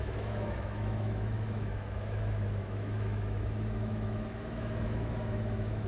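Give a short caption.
Off-road 4x4's engine running steadily at low crawling speed, its pitch shifting a little with the throttle.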